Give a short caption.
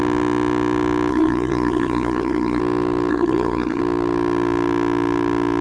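KTM RC 390's single-cylinder engine through an Akrapovic exhaust, running at a steady cruising speed.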